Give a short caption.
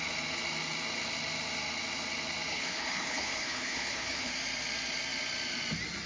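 Cordless DeWalt drill/driver running steadily under load, driving into the aluminum speaker bracket and door metal with a self-tapping screw. It starts abruptly.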